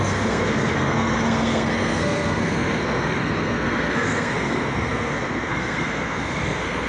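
Steady road traffic noise from cars passing on a city street.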